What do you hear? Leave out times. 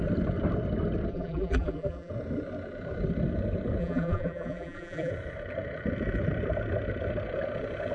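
Muffled underwater noise heard through a GoPro's waterproof housing.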